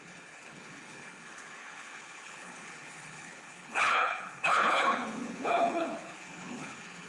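Maltese dog barking three times in quick succession about three and a half seconds in, the third bark weaker than the first two.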